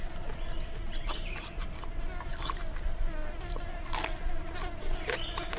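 A person eating roasted pork skin: irregular wet smacks and chewing clicks from the mouth, over a steady low buzzing hum.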